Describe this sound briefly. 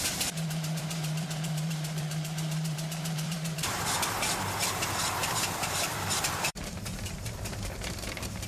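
Veteran Cadillac's engine running steadily as the car drives along, heard from on board, its tone changing abruptly at several cuts between clips.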